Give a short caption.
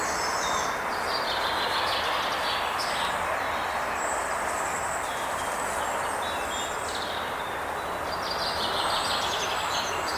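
Several songbirds singing in woodland at dawn, many short phrases overlapping throughout, over a steady background hiss.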